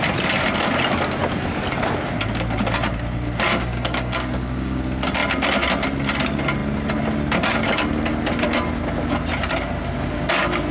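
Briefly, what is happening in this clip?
Kubota mini excavator's diesel engine running steadily under load, its pitch shifting as the boom and bucket work.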